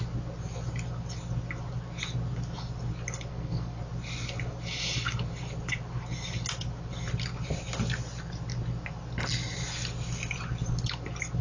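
A person biting into and chewing a soft cold-cut sub on a white roll: faint, irregular wet clicks and smacks, with one sharper click about six and a half seconds in, over a steady low hum.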